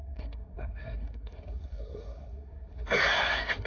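A man coughs once into his hand about three seconds in, a short, loud, noisy burst over the steady low rumble of a moving car's cabin.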